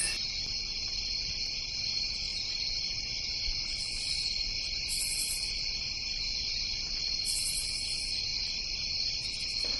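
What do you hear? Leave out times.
A steady chorus of insects, of the cricket kind.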